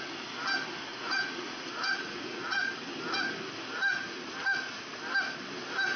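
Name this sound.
goose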